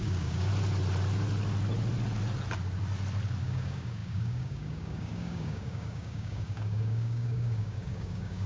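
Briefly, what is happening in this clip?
Dodge Ram pickup engine revving hard and easing off again and again, pitch rising and falling, as the truck drives through deep mud.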